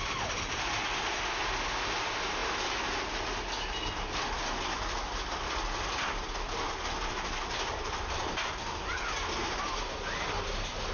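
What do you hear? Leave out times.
Big Thunder Mountain Railroad mine-train roller coaster running at speed on its track, heard from a rider's seat: a loud, steady rumble and clatter of the wheels with a rush of air, and a few clacks along the way.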